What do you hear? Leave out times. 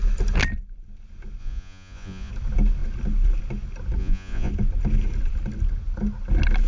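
Wind rumbling on the microphone and water sloshing against an inflatable boat, with scattered knocks.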